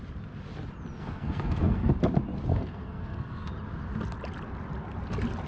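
Hooked fish splashing at the surface beside a kayak, in a loud cluster of splashes about two seconds in and a few smaller ones near the end, over a steady low background noise.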